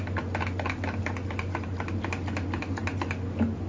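Wire whisk beating yogurt and milk in a plastic bowl: rapid, uneven clicking and tapping of the wires against the bowl, several times a second, over a low steady hum.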